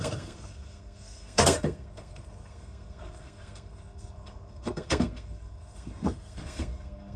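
Several sharp knocks and clatters of plumbing fittings and tools being handled, the loudest about one and a half seconds in and a quick pair about four and a half seconds in.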